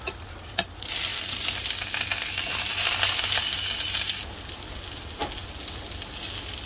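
Battered green chili peppers stuffed with a beef and tofu filling, frying in oil in a stainless steel pan. It starts with crackling and popping, then a louder, steady sizzle for about three seconds while the peppers are turned over with tongs, then a quieter sizzle with scattered pops.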